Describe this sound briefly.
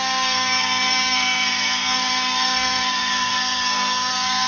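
Small electric motors of a 1:24-scale RC bulldozer whirring in a series of short bursts as it is driven on its tracks.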